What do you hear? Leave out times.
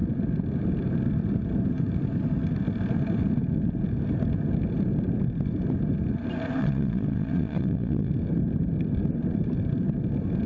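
Steady wind buffeting and road rumble on a bike-mounted camera's microphone while riding a folding bike on pavement.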